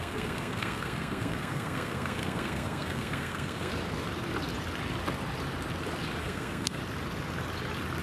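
Steady outdoor rushing background noise, with a single sharp click about seven seconds in.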